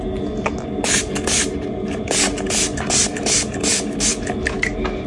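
A small finger-pump spray bottle spritzed over and over in quick short hisses, about three a second, starting about half a second in, as liquid wound treatment is sprayed onto a dog's paw.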